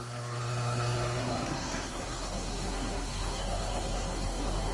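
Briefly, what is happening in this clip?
Newly installed central air-conditioning condenser with a Copeland compressor starting up for the first time.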